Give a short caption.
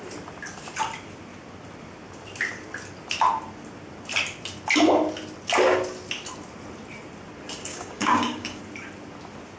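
Water plopping and splashing in a filled bathtub as a small plastic fishing lure is pulled through it on a rod: about twenty short, sharp plops at irregular intervals, some with a brief ringing pitch.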